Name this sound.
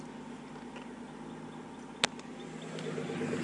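car exhaust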